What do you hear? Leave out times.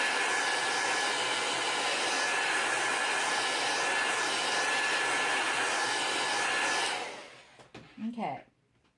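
Handheld craft heat gun blowing steadily to dry a fresh coat of spray Mod Podge on a canvas.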